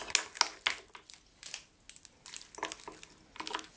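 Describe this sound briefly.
Kitchen scissors snipping through raw pork on a wooden cutting board: many short, sharp clicks of the blades, with a few longer scraping sounds as the meat is moved on the board.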